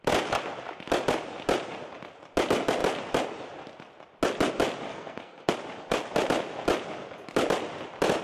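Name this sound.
fireworks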